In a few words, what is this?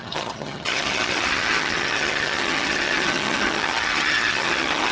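power tool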